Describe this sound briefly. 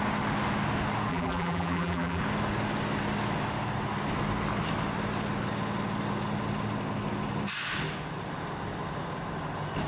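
Fire apparatus diesel engines idling.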